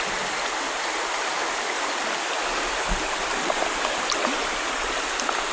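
Steady rush of shallow river current over a rocky bottom, with a low dull thump about two and a half seconds in and a few faint ticks and splashes as a hand holds a smallmouth bass in the water for release.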